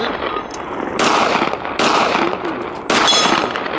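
Designated marksman rifle firing: three sharp shots about a second apart, each trailing off in an echo, and a fourth right at the end.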